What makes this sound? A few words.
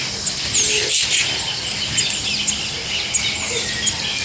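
birds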